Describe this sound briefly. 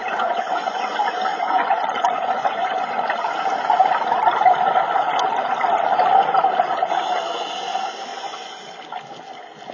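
Scuba diver breathing through a regulator underwater.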